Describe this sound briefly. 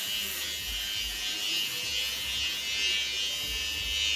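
Electric arc welding on an aluminium boat hull.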